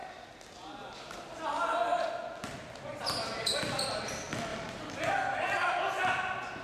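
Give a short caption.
Voices of players and spectators calling out during a basketball game in a large gym hall, mixed with a basketball bouncing on the court floor.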